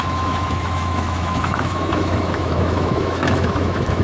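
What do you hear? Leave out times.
Massey Ferguson 6499 tractor running under load as it pulls a Bunning rear-discharge manure spreader whose upright beaters are flinging box muck.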